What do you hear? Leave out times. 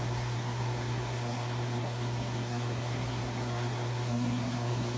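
Steady mechanical hum of fan or blower machinery.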